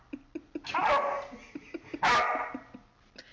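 Old English Sheepdog puppy barking three times, about a second apart, with a few light clicks in between.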